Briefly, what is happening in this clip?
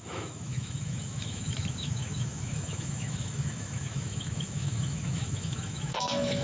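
Steady high-pitched drone of insects.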